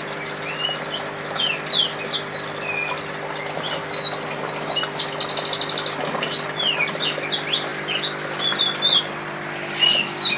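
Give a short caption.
Aquarium powerhead filter running: a steady low hum, with water trickling and bubbling as many quick little chirp-like drips.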